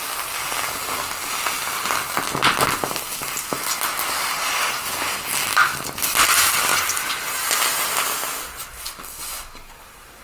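Small pieces of sodium metal reacting violently with hot water: a steady sizzling hiss broken by several sharp pops, the loudest about six and a half seconds in as the reaction flares up, then dying away near the end.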